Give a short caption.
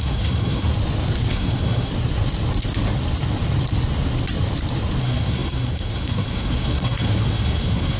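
Wood fire burning in a fireplace: a steady low rumble with frequent irregular crackles, pops and spits.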